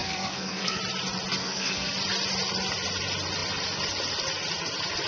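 Floured chicken legs and thighs frying in about a half inch of hot oil in a cast iron Dutch oven: a steady sizzle.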